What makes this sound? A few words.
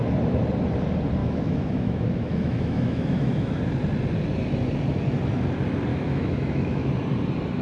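traffic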